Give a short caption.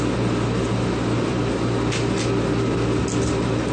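Steady low electrical hum, like an appliance motor running, with a few light clicks.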